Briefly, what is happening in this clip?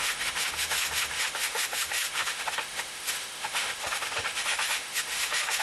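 A putty knife scraping filler across a wooden tabletop in quick, repeated strokes.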